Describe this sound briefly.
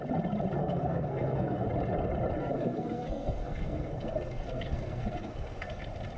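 Underwater ambience recorded with the camera: a steady, loud rushing rumble of water noise.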